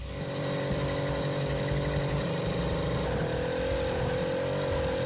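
Small two-stroke engine of a motorized bicycle running steadily under way, its pitch dropping a little about three seconds in.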